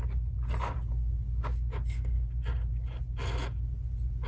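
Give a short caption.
Fingers pulling and rubbing thin cord while tying macrame square knots.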